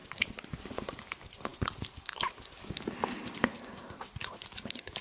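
Close-miked ASMR mouth sounds: rapid, irregular wet clicks and smacks, mixed with hand movements close to the microphone.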